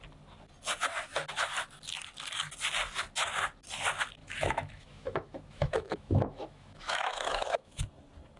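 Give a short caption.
A knife cutting through watermelon on a cutting board.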